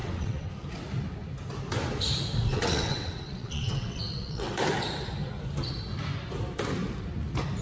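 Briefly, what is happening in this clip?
Squash rally.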